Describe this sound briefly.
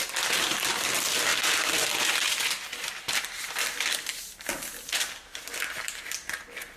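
Crinkly material being handled and crumpled.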